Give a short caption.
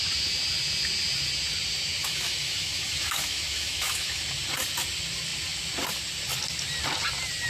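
Outdoor ambience: a steady high hiss, broken by a scattering of short sharp clicks and knocks.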